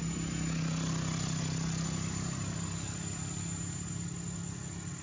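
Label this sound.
vehicle engine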